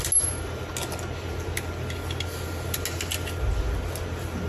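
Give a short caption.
9mm cartridges clicking as they are pressed one by one into a pistol magazine, with small metallic rattles of loose rounds, over a steady low hum.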